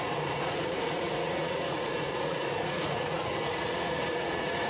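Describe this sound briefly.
Small electric screw oil press running steadily while pressing silkworm pupae, its motor and gear drive giving an even hum with a few faint ticks.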